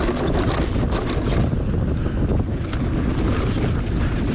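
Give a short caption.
Wind buffeting the microphone of a mountain bike riding fast down a dirt trail, with the tyres rolling over rough ground and the bike rattling over rocks in many short knocks.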